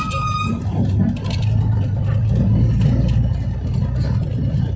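A vehicle's engine running steadily while driving downhill, with one short horn honk right at the start.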